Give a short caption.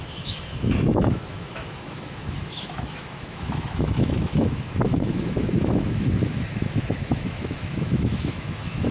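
Wind buffeting the microphone in uneven rumbling gusts over a steady rustling hiss.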